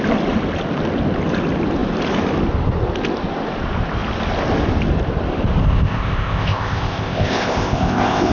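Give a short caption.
Small waves washing in and out over the sand in shallow water.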